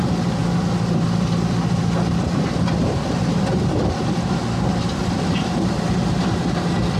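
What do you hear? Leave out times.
Kubota M59 backhoe loader's diesel engine running.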